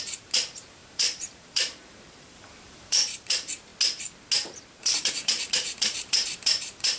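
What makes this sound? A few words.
model engine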